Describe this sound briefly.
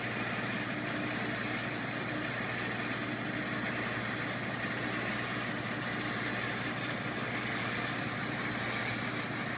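Metal lathe running steadily while a homemade ball turner cuts a ball end on a spinning brass part, with a constant motor and gear hum.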